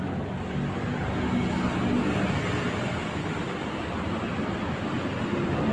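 Steady traffic noise: the rumble of vehicles passing on a city street.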